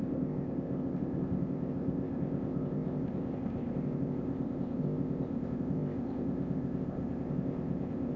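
Airbus A320 cabin noise at a window seat over the wing: a loud, steady rumble of the jet engines and the airliner rolling along the runway.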